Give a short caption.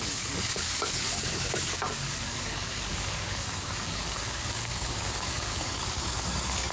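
Minced pork, egg and noodles sizzling in a wok while a long metal spatula stirs and scrapes, clacking against the wok in quick runs of knocks.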